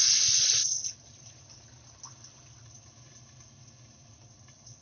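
Cold water running from a tap into a cup of powdered green tea, a steady rush that stops abruptly about a second in.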